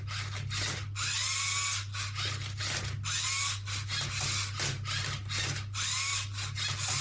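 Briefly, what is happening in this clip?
Lego Mindstorms EV3 MindCub3r robot solving a Rubik's Cube.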